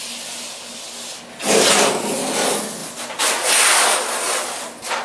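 Blue painter's tape being pulled off its roll in long strips: a loud, rasping tearing noise that starts about one and a half seconds in and comes in several pulls.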